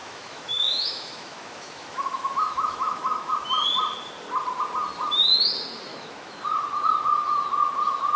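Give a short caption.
Oriental magpie robin singing.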